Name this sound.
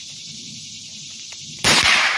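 rifle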